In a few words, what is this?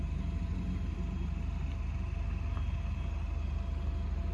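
fire truck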